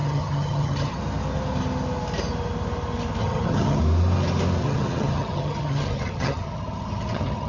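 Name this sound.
truck engine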